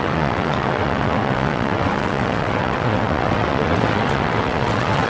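Steady harbour ambience: a low engine hum from boat traffic under a constant rush of wind on the microphone.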